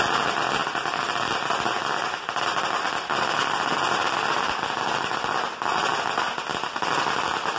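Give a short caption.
A long strip of firecrackers going off in a continuous, rapid rattle of bangs.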